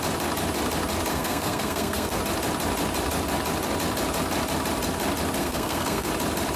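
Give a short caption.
CNY E900/E960 portable computerized embroidery machine stitching steadily, its needle running in a fast even clatter.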